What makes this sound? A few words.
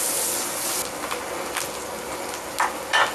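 wok stir-frying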